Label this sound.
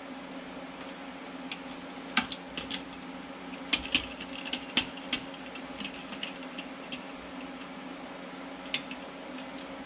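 ratchet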